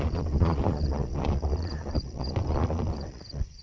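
Irregular footsteps on concrete, with a low rumble of wind on the microphone; the steps thin out near the end.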